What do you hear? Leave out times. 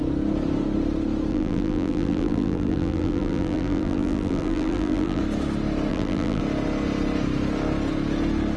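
ATV (quad bike) engine running steadily while the quad drives along a snowy track, heard close up from on board.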